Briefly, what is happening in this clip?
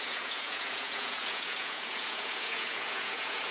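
Takoyaki batter sizzling steadily in the hot cups of an iron takoyaki griddle, an even hiss.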